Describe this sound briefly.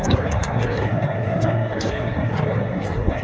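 Hands squishing and mixing rice and chicken curry on steel plates, with scattered small wet clicks and smacks of eating, over a steady low background rumble.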